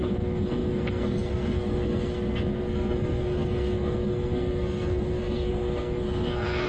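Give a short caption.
Kintetsu electric train running, heard from inside the front of the car: a steady two-tone motor hum over the rumble of wheels on the rails, with a few faint clicks.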